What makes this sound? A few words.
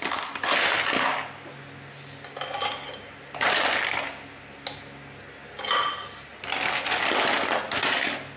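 ice cubes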